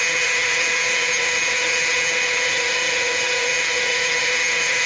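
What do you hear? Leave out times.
CopterX 500 electric RC helicopter's motor and drivetrain whining steadily, heard from a camera mounted on the helicopter.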